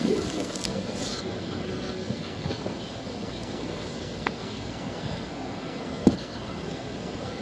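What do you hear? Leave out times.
Steady outdoor wash of river water and wind around a small boat.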